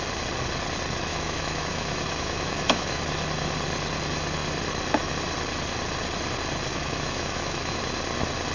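Steady low mechanical hum with a constant hiss, like an engine or machine running at idle, broken by two sharp clicks about two and a half and five seconds in, and a fainter one near the end.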